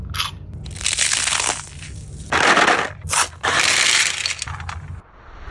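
About five short, crisp crunching and rustling noises as candy and a cardboard candy box are handled: airy freeze-dried sour gummy worms, then a Milk Duds box having its flap torn open. The loudest crunch comes a little past halfway.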